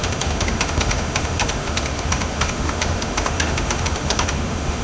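Computer keyboard typing: faint, irregular keystrokes as a short phrase is typed, stopping shortly before the end.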